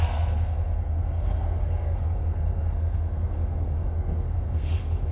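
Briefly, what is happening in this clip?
EMD SD40-2XR diesel-electric locomotive's 16-cylinder two-stroke engine throttling down.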